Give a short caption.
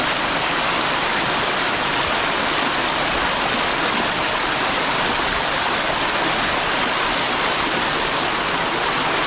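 Water of a large rocky stream rushing steadily over rocks.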